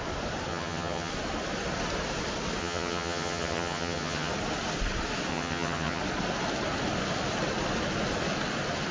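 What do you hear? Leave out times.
Creek water rushing over rocks and a low concrete ledge in a steady, even rush.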